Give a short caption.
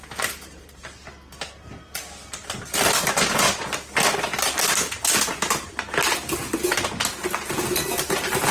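Hard plastic food storage containers being set down and shifted in the wire baskets of a pull-out pantry unit: a run of irregular clicks and knocks.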